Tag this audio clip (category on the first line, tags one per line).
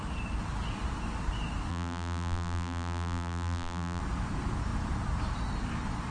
Soundscapes > Nature
raspberry-pi
natural-soundscape
soundscape
phenological-recording
nature
meadow
field-recording
alice-holt-forest